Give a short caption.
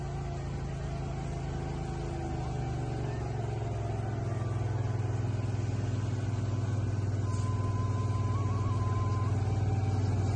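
Asphalt paving machinery running: the diesel engines of a dump truck, asphalt paver and roller, with a plate compactor, make a steady, loud engine hum.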